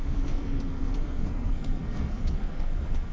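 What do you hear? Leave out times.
Car engine and road rumble heard from inside the cabin while driving.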